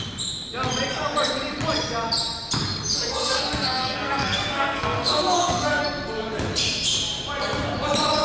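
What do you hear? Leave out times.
Basketball game in a gym: a ball bouncing on the hardwood court among players' indistinct voices, echoing in the large hall.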